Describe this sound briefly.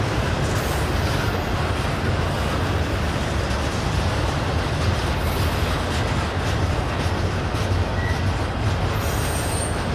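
Double-stack intermodal train's loaded well cars rolling past: a steady rumble of steel wheels on the rails.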